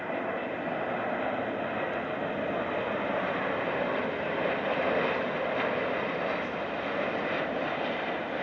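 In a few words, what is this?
jet airliner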